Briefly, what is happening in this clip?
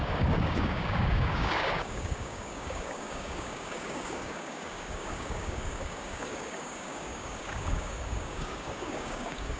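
Wind buffeting the microphone over the steady rush of river water running through shallow riffles.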